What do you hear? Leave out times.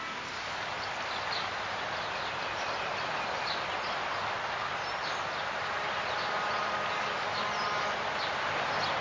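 Outdoor ambience of small birds chirping: many short, high chirps over a steady hiss.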